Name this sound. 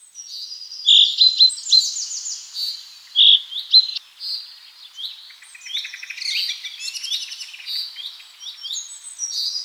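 birdsong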